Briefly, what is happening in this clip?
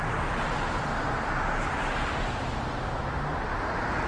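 Car engine and tyre road noise while driving; the engine note rises as the car speeds up.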